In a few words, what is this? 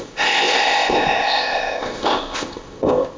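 breath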